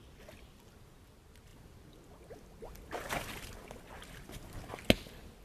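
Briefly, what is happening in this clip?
Red deer stag wading through a shallow muddy pool.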